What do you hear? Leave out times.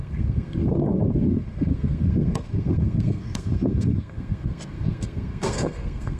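Wind buffeting the microphone, with a few sharp knocks from a basketball being played.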